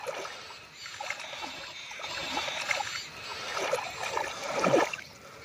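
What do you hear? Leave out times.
Water sloshing and splashing as a person swims in a pond, with a few louder splashes.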